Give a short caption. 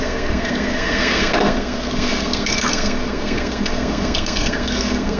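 Dye bath liquid dripping and splashing as wet fiber is worked and lifted in an enamel pot.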